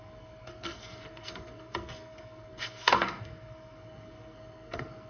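Flexible magnetic build plate of an Elegoo Neptune 3 3D printer being handled and laid back onto the printer's bed: a few light clicks and taps, the loudest about two and a half seconds in, over a faint steady hum.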